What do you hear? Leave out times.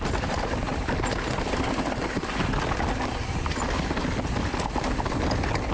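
Steady rushing wind on the microphone of a mountain bike rolling down a leaf-covered dirt trail, mixed with tyre and trail noise.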